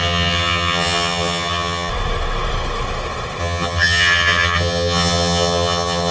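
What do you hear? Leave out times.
A horse galloping, its hooves pounding steadily.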